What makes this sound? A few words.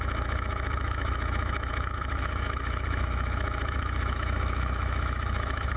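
ATV engine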